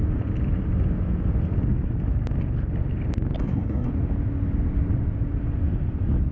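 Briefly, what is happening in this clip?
Motorcycle engine running with wind and road noise while riding in traffic.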